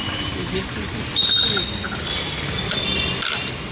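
A car's screw-on fuel cap is turned back onto the filler neck and the fuel flap is pushed shut, giving a few short plastic clicks. Underneath runs a steady low rumble of engines with voices in the background.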